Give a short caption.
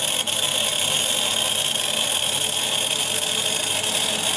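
Yaskawa SGMP-02A8YR11 AC servo motor running steadily on a test stand, driven from a robot controller: an even machine hum with a constant high whine that starts suddenly and does not change.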